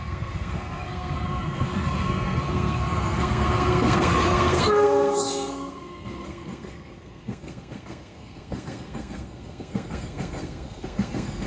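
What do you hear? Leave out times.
Diesel-hauled container freight train passing.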